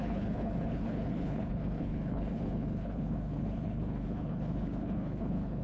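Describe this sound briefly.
River boat's engine running steadily: a constant low drone that holds one pitch throughout.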